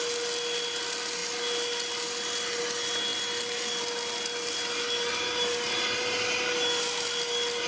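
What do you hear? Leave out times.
Black+Decker 20-volt Max Lithium pivot handheld vacuum running steadily with a whining motor while sucking up debris.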